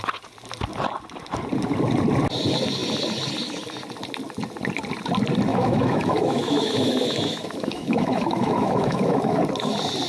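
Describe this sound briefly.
Scuba diver breathing through a regulator underwater.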